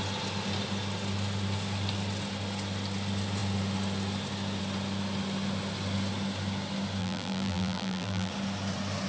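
Kubota DC70 combine harvester's diesel engine and machinery running steadily while harvesting rice, a constant low drone.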